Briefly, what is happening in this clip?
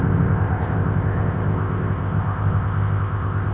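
A low steady drone.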